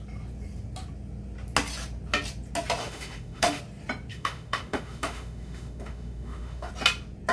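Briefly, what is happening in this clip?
Metal ladle and chopsticks clinking and scraping against a thin metal ramen pot and metal bowls as noodle soup is served out.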